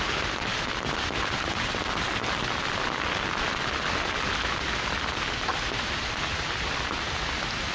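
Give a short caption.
Steady rain.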